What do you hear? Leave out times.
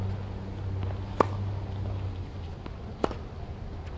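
Tennis balls being struck by rackets and bouncing on the court during a rally.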